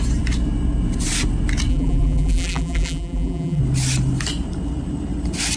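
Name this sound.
trading cards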